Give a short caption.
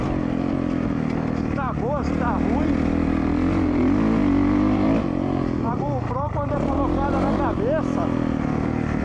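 Dirt bike engine running hard on a motocross track, heard from a camera mounted on the bike, its pitch rising and falling again and again as the throttle opens and closes.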